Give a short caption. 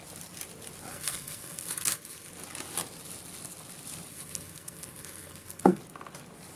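Plastic cling film crinkling and rustling as it is pulled off its roll and wrapped tightly around a seasoned pork roast on a wooden board. A few sharp knocks and clinks come from the roll and items on the board.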